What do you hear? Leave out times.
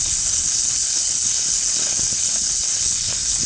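Tesla coil discharge: a loud, steady high hiss of sparks streaming from the figure's sword tip and the tree's branches.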